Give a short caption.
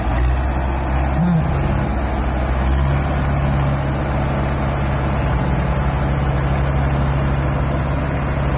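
Tractor engines labouring under heavy load as two tractors pull against each other in a tug-of-war.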